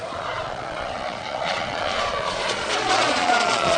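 Turboprop turbine and propeller of an RC scale Pilatus PC-21 model flying by, growing steadily louder as it approaches. Near the end, as it passes close overhead, its whine drops in pitch.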